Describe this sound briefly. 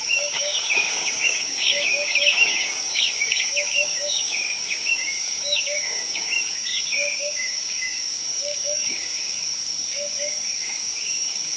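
Natural ambience of birds and insects.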